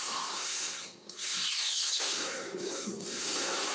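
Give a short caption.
Cordless drill-driver with a long screwdriver bit running in several bursts with short stops between, turning the screws of a scooter's handlebar stem clamp.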